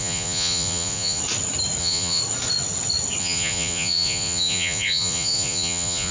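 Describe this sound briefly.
A steady, shrill insect chorus of crickets or cicadas drones throughout.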